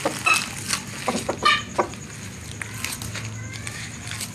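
Rooster clucking: two short clucks about half a second and just under two seconds in, the first the louder, with a few faint ticks around them.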